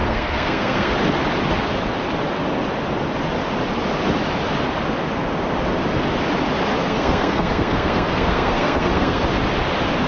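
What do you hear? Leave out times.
River rapid rushing steadily, growing gradually louder, with wind buffeting the microphone.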